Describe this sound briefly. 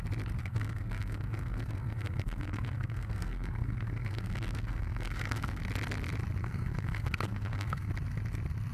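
Steady low rumble of wind buffeting a moving camera's microphone, with scattered faint clicks.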